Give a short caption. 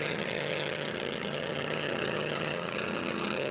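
Garden tractor with a 25 hp twin-cylinder engine running at full throttle while pulling a weight-transfer sled. The engine note holds loud and steady, wavering in pitch as the engine works against the load.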